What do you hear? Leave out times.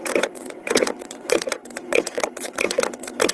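Brass rifle cases clinking and clicking as they are handled and run up into the case-mouth expanding die of an RCBS single-stage reloading press: a rapid, irregular string of sharp metallic clicks over a faint steady hum.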